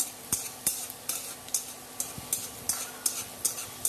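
Julienned ginger sizzling in hot oil in a stainless steel pan while metal tongs stir it, clacking and scraping against the pan about twice a second. The ginger is being fried until fragrant.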